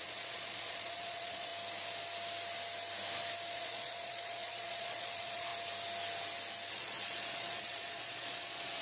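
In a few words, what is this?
vacuum cleaner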